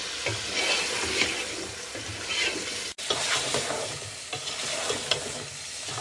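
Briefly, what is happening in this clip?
Beef chunks sizzling as they brown in oil and butter in a nonstick pot, stirred and turned with a wooden spatula.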